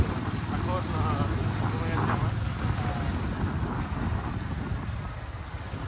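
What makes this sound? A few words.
motorcycle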